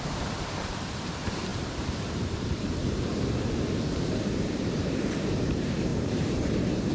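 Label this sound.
ocean waves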